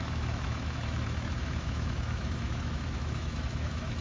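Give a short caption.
Antique engines idling and running slowly and steadily: a vintage tractor, and a 1913 International Auto Buggy chugging past, with voices in the background.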